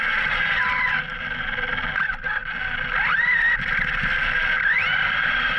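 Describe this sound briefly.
Arrma Kraton V3 RC truck's brushless motor and drivetrain, heard from on board, whining loudly under 6S power.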